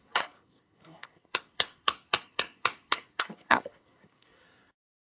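Hammer blows on the ball joint stud of a VW Beetle trailing arm, knocking the ball joint out: one strike, a short pause, then a quick run of sharp metal-on-metal strikes about four a second that stop about four seconds in.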